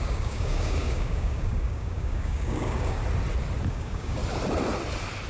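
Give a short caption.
Wind buffeting the microphone with a heavy low rumble, while small waves wash onto a shingle beach, swelling up a few times.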